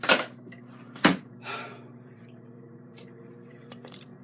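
Ninja Foodi XL Grill running in air-fry mode at 400 °F, a steady fan hum. Two sharp knocks about a second apart, the second the loudest, and a short rustle just after come from the camera being handled.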